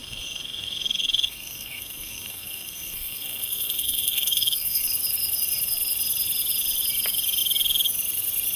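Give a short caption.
Crickets chirping in a night-time chorus.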